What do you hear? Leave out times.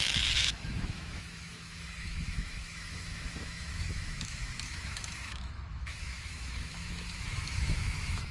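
Aerosol spray paint can in use on steel brackets.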